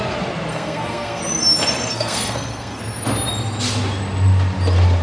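Natural-gas automated side-loader garbage truck's engine running, growing louder about four seconds in as its hydraulic lift arm reaches out for a bin. A few brief sharp sounds come over the engine hum.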